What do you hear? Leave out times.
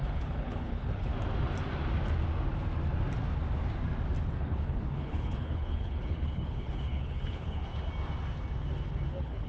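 Steady low rumble of outdoor background noise.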